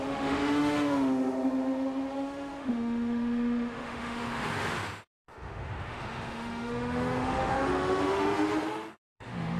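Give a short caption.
Road cars' engines accelerating out of a corner, one after another, each note climbing in pitch with a few drops at gear changes. The sound is split into several short segments by brief silent cuts.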